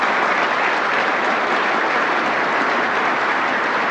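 Large audience applauding, a steady even clapping that neither builds nor fades.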